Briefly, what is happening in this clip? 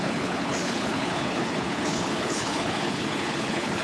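Shrink wrapping machine running: the heat-shrink tunnel and its roller conveyor make a steady mechanical noise.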